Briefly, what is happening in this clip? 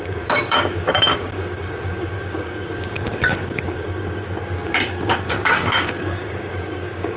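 Electric stand mixer running, beating thick cake batter with melted margarine just added.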